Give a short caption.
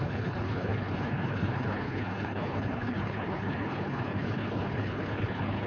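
Wheat flour mill plant running: roller mills and the rest of the milling machinery give a loud, steady, dense machine noise with a low hum and a few steady tones, unchanging throughout.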